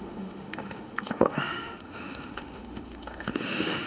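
Close-up mouth sounds of a person chewing a bite of strawberry Eggo waffle: soft, wet chewing with small clicks. There is one sharper click about one and a half seconds in and a short hiss near the end.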